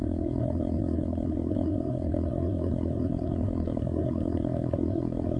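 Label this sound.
car engine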